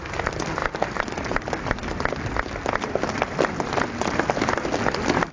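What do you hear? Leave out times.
Large outdoor crowd applauding: dense, sustained clapping from many hands.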